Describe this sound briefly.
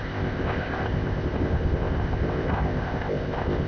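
Honda CRF250L single-cylinder motorcycle riding along at road speed, its engine running steadily under a heavy rush of wind on the microphone.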